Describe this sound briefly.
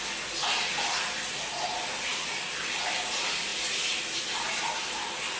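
Steady rushing noise that holds at one level, with faint voices in the background.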